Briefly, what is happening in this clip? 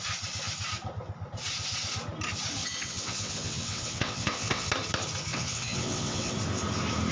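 Hand socket ratchet clicking rapidly and evenly as the bolts of a Honda Beat FI scooter's CVT cover are undone.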